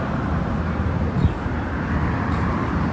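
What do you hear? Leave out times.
Outdoor background of steady traffic hum.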